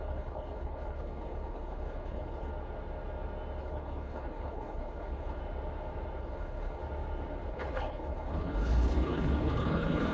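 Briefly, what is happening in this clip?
Interior sound of a New Flyer C40LF transit bus with a Cummins Westport ISL G natural-gas engine and Allison transmission.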